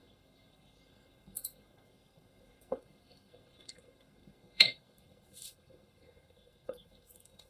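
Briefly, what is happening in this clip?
A few scattered sharp clinks of a metal ladle against a steel cooking pot.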